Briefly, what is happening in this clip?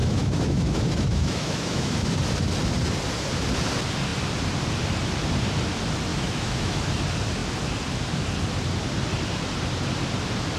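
Tropical-storm wind gusting through trees with rain, a steady rushing hiss.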